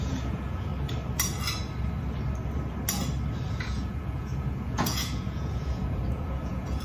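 A metal spoon clinking and scraping against a plate four times, about every two seconds, each with a short bright ring, over a steady low background hum.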